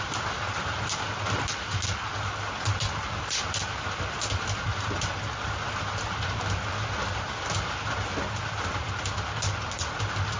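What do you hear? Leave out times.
Wood fire crackling.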